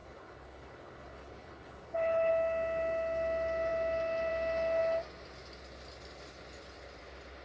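Horn of a 060-DA (LDE2100) diesel-electric locomotive heading a freight train, sounding one steady note for about three seconds, starting a little under two seconds in, over a low rumble. It is a warning blast to track workers walking on the line ahead.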